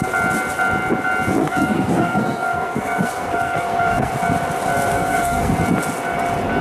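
A level-crossing alarm sounds steadily as a Shizuoka Railway electric train approaches the station, with low rail rumble and scattered knocks underneath.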